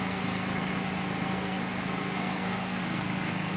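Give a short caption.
A steady mechanical hum, like a motor or generator running, throughout.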